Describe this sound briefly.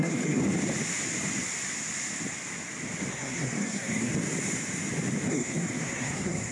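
Heavy surf breaking against a rocky sea cliff, mixed with strong wind rumbling on the microphone.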